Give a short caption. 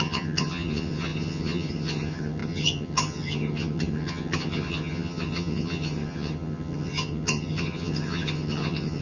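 Metal spoon stirring yeast, sugar and warm water in a ceramic bowl to dissolve them.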